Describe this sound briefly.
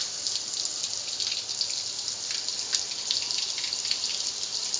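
Water from a garden hose spray nozzle hitting the lid and front of a gas grill: a steady spraying hiss with the patter of drops running off the metal.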